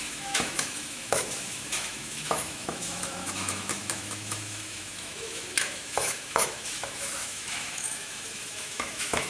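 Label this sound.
knife chopping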